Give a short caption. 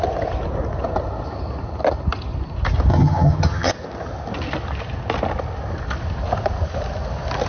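Skateboard wheels rolling on concrete, with sharp clacks of the board.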